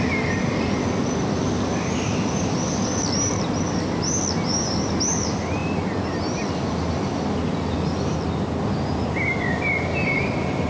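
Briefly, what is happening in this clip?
Steady outdoor background hiss with small birds chirping.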